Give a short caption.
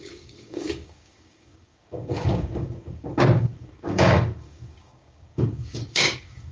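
Household objects being handled: a series of separate knocks and thuds.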